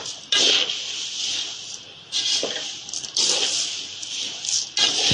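A long metal spoon stirring dry roasted poha flakes in a large metal pan: rustling, scraping strokes every second or so, with a sharp scrape of metal against the pan about half a second in.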